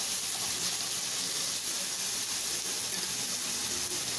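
Sliced carrots, beans, capsicum and onion sizzling steadily in hot oil in a steel kadai as they are sautéed.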